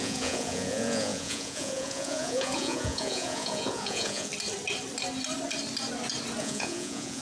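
Okonomiyaki batter and cabbage sizzling on a hot teppan griddle, with metal spoons stirring and scraping. From about two and a half seconds in, a run of sharp clinks comes from spoons tapping against the plate and a bowl.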